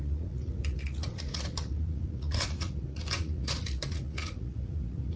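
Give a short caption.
Long fingernails clicking and tapping on a small plastic package as it is picked open.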